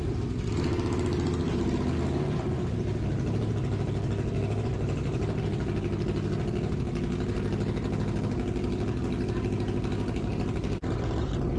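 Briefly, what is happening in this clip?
2002 Yamaha Midnight Venture's V4 engine running at a steady idle, cold, with the choke out.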